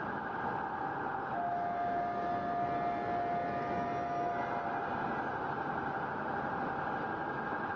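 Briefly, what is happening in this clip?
Steady city street traffic noise, a continuous loud hum from passing cars and taxis.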